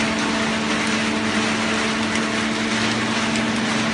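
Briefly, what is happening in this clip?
Horizontal hydraulic waste-paper baler running: a steady mechanical hum with a few held tones under broad machine noise.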